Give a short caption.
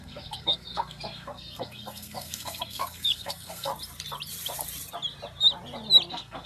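Chick peeping in a steady run of short, high peeps as it hatches, while its eggshell is picked away by hand, with small clicks of shell and straw.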